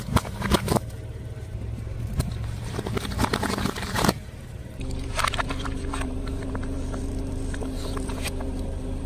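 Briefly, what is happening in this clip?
A car's engine running low and steady while its tyre rolls onto a plastic light-up star wand.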